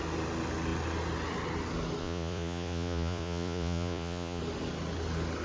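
Steady low mechanical hum with a faint hiss over it, unchanging throughout.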